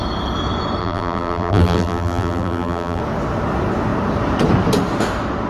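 Berlin U-Bahn HK06 train pulling into a station and coming to a halt, with a steady rumble and hiss from the car. A single sharp clunk comes about a second in, and a few lighter clicks follow around four seconds in.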